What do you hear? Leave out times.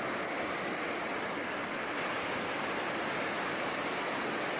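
Whitewater pouring over a stone river weir: a steady, unbroken rush of falling water.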